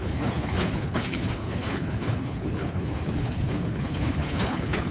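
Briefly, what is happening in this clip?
R68-series New York City Subway cars rolling along the platform.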